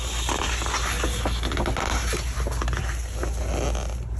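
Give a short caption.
Paper pages of a softcover book being turned by hand.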